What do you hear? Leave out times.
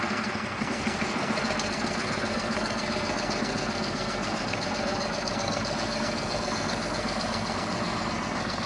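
Renault AE 385 truck's diesel engine idling steadily, freshly started.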